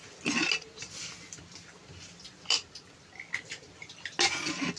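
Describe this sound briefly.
Steel cooking pots and a pressure-cooker lid being handled: scattered metal clinks and scrapes.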